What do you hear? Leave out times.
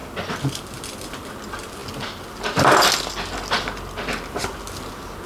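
A Mystic Mondays Tarot deck being shuffled and its cards laid out one by one on a cloth-covered table: faint scattered taps and card slaps.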